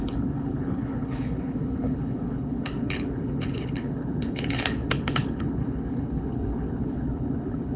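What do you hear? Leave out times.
Scattered small metallic clicks and taps of screws and a screwdriver as the top section of a Getrag DCT470 mechatronic unit is screwed back onto its valve body. The clicks come in small clusters.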